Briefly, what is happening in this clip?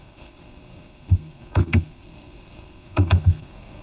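Computer mouse clicking.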